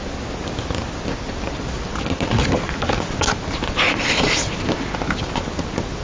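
Pages of an album photo book being handled and turned: a few short paper clicks and a brief rustle, bunched around the middle, over faint room tone.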